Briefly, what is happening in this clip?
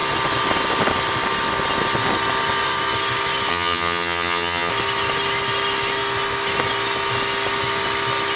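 Outboard motor on a speedboat running at a steady high speed, with its hum holding one pitch, over the rush of the wake and wind on the microphone.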